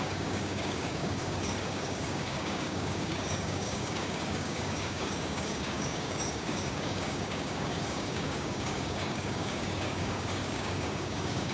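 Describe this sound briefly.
Ham sausage machine running.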